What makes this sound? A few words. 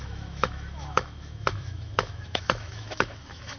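footsteps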